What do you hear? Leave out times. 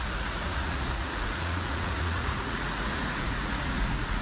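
Rushing water of a small cascading creek and waterfall, a steady hiss with a low rumble underneath.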